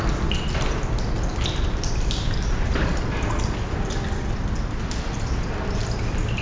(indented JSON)
{
  "title": "Punto Franco Nord, house, Trieste, Italy - raindrops in the box 54",
  "date": "2013-09-11 15:51:00",
  "description": "raindrops poema with spoken words as first flow ... on one of the floors of abandoned house number 25 in old harbor of Trieste, silent winds",
  "latitude": "45.67",
  "longitude": "13.76",
  "altitude": "3",
  "timezone": "Europe/Rome"
}